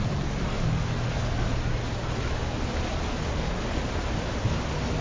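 Steady rush of water pouring out of the end of a water slide and splashing into the pool.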